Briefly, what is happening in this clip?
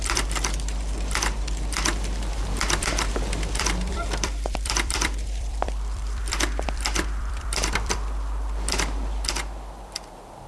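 Typing.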